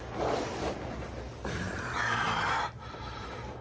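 A man breathing out heavily as he rolls over under a down quilt, its polyester shell rustling: a short soft breath about half a second in, then a longer, louder breathy exhale about two seconds in, lasting about a second.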